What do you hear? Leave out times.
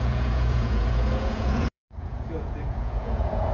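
City bus engines running: a Mercedes-Benz Citaro rumbles steadily at a stop.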